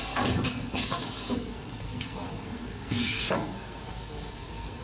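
Kitchen towel paper production line running, with a steady machine hum, repeated short hisses of air and clacks as its pneumatic mechanism moves the rolls. The loudest hiss and clack come about two and a half seconds in.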